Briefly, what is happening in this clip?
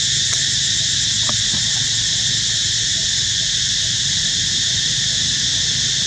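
Loud, steady chorus of insects, an unbroken high-pitched buzzing drone.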